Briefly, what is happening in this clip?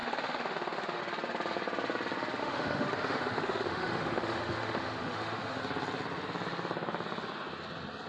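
Light helicopter with a two-blade main rotor flying low overhead.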